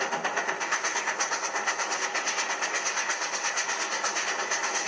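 Steam locomotive running at speed: a fast, even beat of about five or six hissing exhaust chuffs a second.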